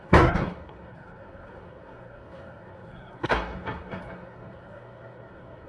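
A German Shepherd Husky mix makes two loud, sudden sounds about three seconds apart. The second is followed by a couple of smaller ones.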